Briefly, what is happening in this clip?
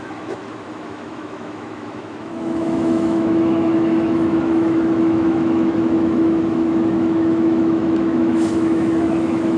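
Steady background noise.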